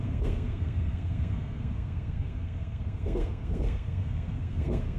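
Railway carriage wheels clacking over a rail joint as a train rolls past: knocks in pairs about half a second apart, one pair for each bogie, over a steady low rumble.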